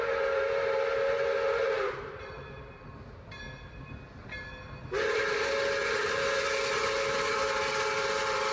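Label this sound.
steam whistle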